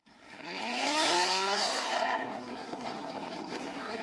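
Car engine revving up: its pitch climbs for about a second, holds high, then gives way to a steady rushing noise.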